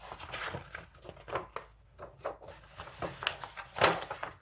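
Paper rustling as the pages of a large picture book are handled and turned: a string of short swishes and scrapes, loudest near the end.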